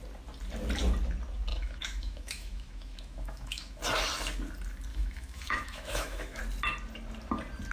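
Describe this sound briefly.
Wet eating sounds from biting and chewing a sticky braised pork knuckle: scattered lip smacks, squelches and small clicks.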